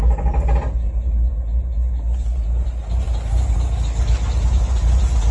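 Toyota AE86 Corolla SR5's carbureted 4A-C four-cylinder engine, cranked by the starter for about a second, then catching and idling steadily.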